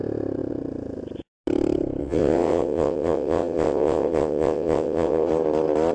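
Sinnis Hoodlum 125cc motorcycle engine under way. After a brief dropout to silence, its note rises sharply about two seconds in and then holds high with a fast waver as the bike accelerates.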